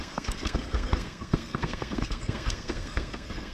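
Mountain bike descending a dirt singletrack: the tyres rumble on the ground, and the bike gives off a rapid, irregular run of sharp knocks and rattles as it bumps over the trail.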